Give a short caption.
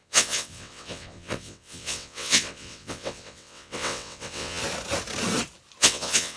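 Corrugated cardboard box being scored with a knife and its flap creased and folded down.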